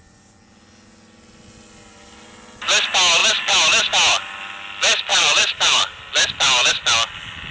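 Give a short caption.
Paramotor engine and propeller heard from the ground as a steady drone, its pitch wavering slightly.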